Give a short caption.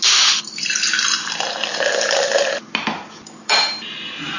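Glassware and kitchen items clinking and knocking on a hard countertop.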